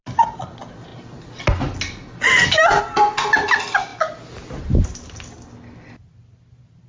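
Clothes hangers clatter and rattle as a kitten drops through them, followed by a person laughing. A low thud comes near the end.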